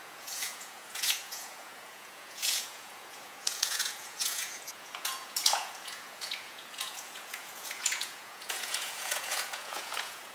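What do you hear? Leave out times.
Kitchen utensil handling: a nylon spatula scraping and clicking against a ceramic tray, a pot and a ceramic bowl as a pancake is moved and rice-cake soup is scraped out of the pot into the bowl.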